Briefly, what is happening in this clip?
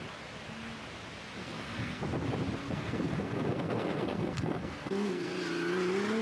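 Land Rover Defender-type 4x4 driven hard off-road, its engine revving up and easing off again and again.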